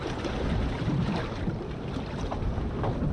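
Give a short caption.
Wind buffeting the microphone over the slosh of choppy sea against a small boat's hull as it rocks in a heavy swell.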